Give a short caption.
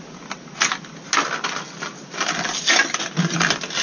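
Plastic fishing-lure package being pried open by hand: a run of crinkling and clicking with a few sharp snaps.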